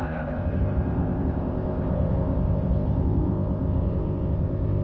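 Dirt bike engine running under way, its note shifting about two seconds in.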